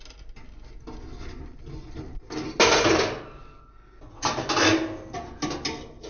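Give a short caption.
Metal clinks and clatter as a gas oven's igniter is worked loose from its mount beside the steel burner tube and lifted out. Irregular sharp knocks.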